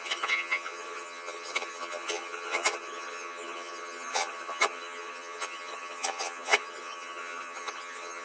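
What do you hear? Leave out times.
Dishes and utensils clinking and knocking at a kitchen sink during washing up, in sharp, irregular clatters. A thin, steady whine sits in the background.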